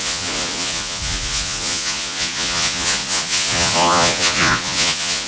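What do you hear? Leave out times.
Hurried footsteps crunching through dry pine straw and leaf litter.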